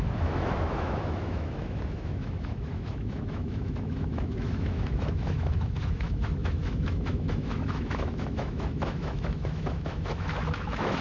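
Dramatic soundtrack: a loud low rumble with a fast, even beat of sharp strikes, about five a second, starting about two seconds in and stopping near the end.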